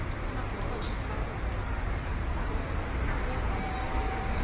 Walking on the road, Traffic Sound
Binaural recordings
15 March 2014, 17:53